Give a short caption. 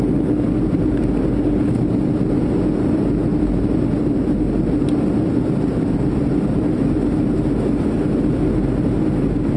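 Jet airliner cabin noise on approach to landing: a steady rush of airflow and engine drone, with one constant low hum under it.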